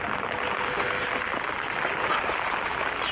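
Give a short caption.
Gloved hands scraping and brushing loose, crumbly soil away from a buried coffin: a steady fine crackling rustle of dirt.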